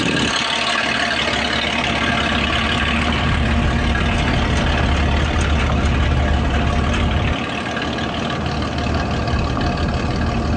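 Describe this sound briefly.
The 1989 Dodge D150's 3.9-litre V6 gas engine starting and running.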